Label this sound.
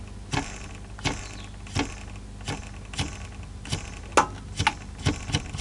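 CD tray mechanism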